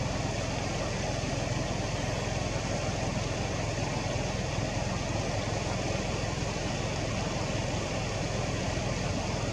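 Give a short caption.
An engine idling steadily: a constant low hum under a hiss.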